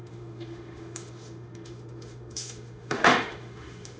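Scissors being handled over a wooden tabletop while cutting artificial flower stems: a faint click about a second in, then one loud, short clack about three seconds in.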